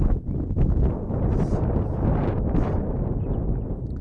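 Wind buffeting the microphone outdoors: a loud, low, uneven rush that swells and eases, with a couple of brief hissy gusts near the middle.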